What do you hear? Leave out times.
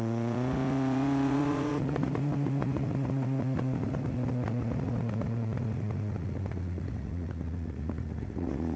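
2001 Yamaha FZS1000 Fazer's inline-four engine running in traffic.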